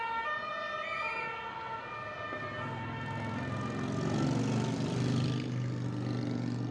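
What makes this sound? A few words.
siren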